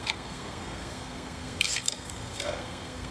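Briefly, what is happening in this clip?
Scattered light clicks and taps of small metal parts being handled while a damper is fitted to an electric scooter.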